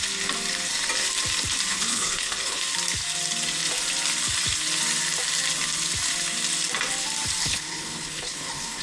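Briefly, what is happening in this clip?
Pork belly and daikon sizzling as they are sautéed in a small enamel pot, stirred with metal tongs that click against the pot now and then.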